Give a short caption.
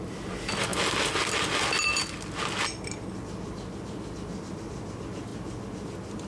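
Granola poured from a crinkly foil bag into a ceramic bowl.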